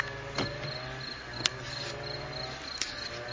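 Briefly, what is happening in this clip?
Fresh green bean pods being snapped and stripped by hand, with about seven crisp snaps.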